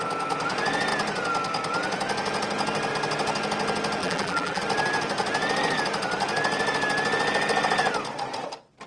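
Brother GS2700 electric sewing machine running, sewing a decorative stitch. Its motor whine rises and dips a little with speed over the rapid needle strokes, and it stops near the end.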